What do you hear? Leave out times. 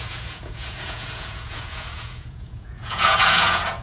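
Cloth rubbing and wiping over a screen door and its frame in repeated strokes, over a low steady hum.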